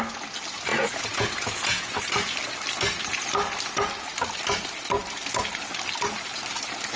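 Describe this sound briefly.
Machete chopping and splitting bamboo.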